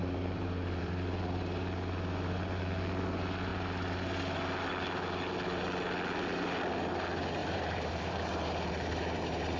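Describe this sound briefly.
NH90 twin-turboshaft maritime helicopter lifting off and climbing away, its rotors and turbines running steadily under take-off power.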